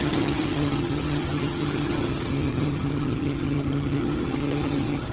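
Dirt bike engine running steadily under way on a rough dirt trail, with a couple of short knocks about a second apart near the start.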